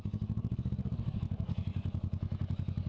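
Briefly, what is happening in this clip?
Kawasaki ER-6n's parallel-twin engine running at low revs while riding slowly, a steady pulsing drone that stays at about the same pitch throughout.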